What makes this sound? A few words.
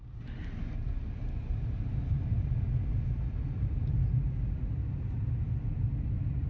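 car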